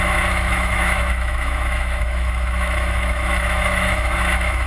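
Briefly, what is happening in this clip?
A 31 hp Mud Buddy Hyperdrive surface-drive mud motor running steadily at cruising speed, pushing an 18-foot Gator Trax jon boat, loud and unchanging throughout.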